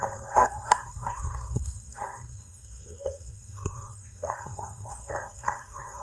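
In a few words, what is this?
animal calls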